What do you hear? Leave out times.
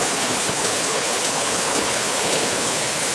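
Heavy rain falling steadily.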